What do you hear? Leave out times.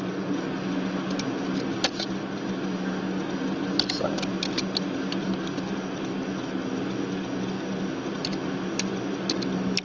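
Scattered computer keyboard and mouse clicks as text is typed and edited, a dozen or so at uneven intervals, over a steady low hum.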